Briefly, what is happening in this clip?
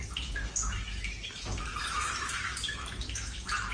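Water splashing and dripping into a bathtub: a steady patter of small irregular splashes.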